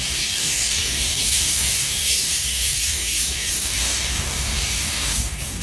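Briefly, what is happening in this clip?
Gas torch flame hissing steadily as it heats molten glass in a ladle.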